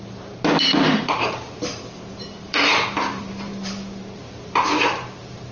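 Metal spoon clinking and scraping against a cut-glass bowl as chopped raw beef is scooped into it: two sharp clinks just before a second in, then louder scraping strokes near three and five seconds in.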